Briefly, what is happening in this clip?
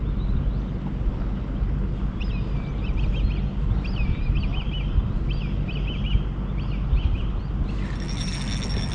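Water trickling and sloshing over a steady low background hum.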